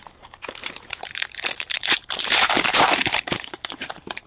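A foil hockey card pack being torn open and its wrapper crinkled in the hands, in rustling bursts that peak about halfway through and stop shortly before the end. A soft knock comes at the very start.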